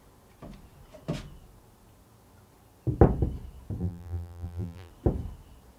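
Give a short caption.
Knocks and clunks of a bus wing mirror's metal arm and pivot being turned and adjusted on its wall mount.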